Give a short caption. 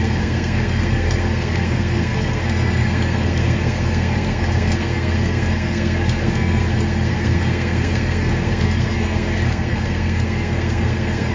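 Stick (shielded metal arc) welding with a 7018 rod on steel pipe: the arc sizzles steadily over the steady hum of an engine running.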